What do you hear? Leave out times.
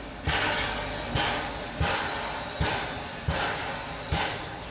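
Narrow-gauge 2-10-2 steam tank locomotive 99 1782-4.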